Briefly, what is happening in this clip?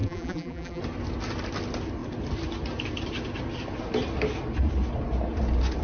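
Soft rustling and scattered light taps of cats moving about a fabric pop-up play tunnel on foam floor mats.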